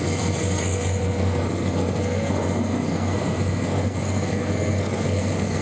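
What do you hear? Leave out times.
Komatsu PC200 excavator's diesel engine running loudly and steadily through an open 'brong' exhaust with no muffler.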